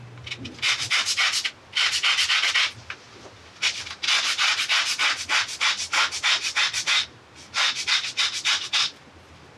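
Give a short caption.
Orange zest rasped off on a long rasp grater, in several runs of quick strokes.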